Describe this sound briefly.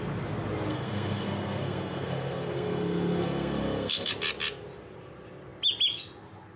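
Ashy drongo calling.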